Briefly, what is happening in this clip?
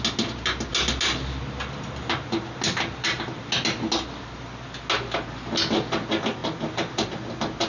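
End of a rivet scratching and tapping on the steel van wall behind a bracer, marking the spots behind PEM nuts that are to be drilled out.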